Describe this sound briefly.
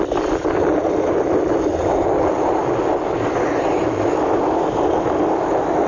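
Steady rush of wind buffeting the microphone on a motorcycle moving at road speed, with road noise mixed in.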